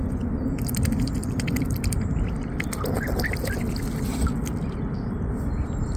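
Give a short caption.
Swans and cygnets dabbling for food in shallow water, their bills splashing and slurping at the surface in a run of small wet clicks.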